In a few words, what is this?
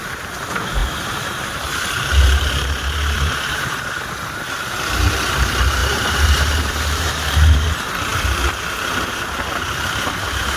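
wind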